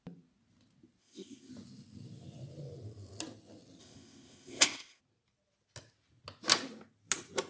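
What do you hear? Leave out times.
Hands handling the plastic top of a De'Longhi tabletop dishwasher: scattered sharp clicks, knocks and rubbing of plastic parts.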